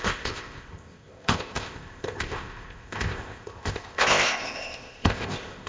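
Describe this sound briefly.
Basketballs bouncing on a wooden sports-hall floor: irregular sharp thuds that echo in the large hall.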